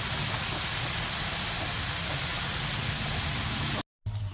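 Eel pieces in a pounded galangal-and-garlic coating deep-frying in hot oil in a wok: a steady sizzle that cuts off abruptly about four seconds in.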